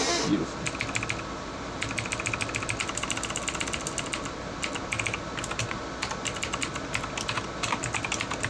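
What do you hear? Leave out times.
Typing on a computer keyboard.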